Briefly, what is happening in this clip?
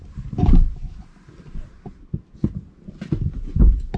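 Four-week-old Irish Setter puppies scrambling about a whelping pen: irregular knocks, thumps and scuffling of paws and bodies on bedding and the pen's walls.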